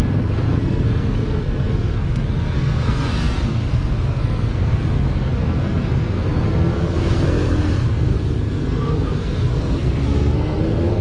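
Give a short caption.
Steady low engine rumble.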